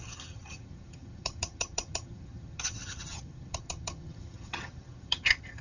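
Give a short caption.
A small metal tool scraping and prying pressed eyeshadow out of plastic palette pans and a powder pot, with many sharp clicks and taps of metal on plastic.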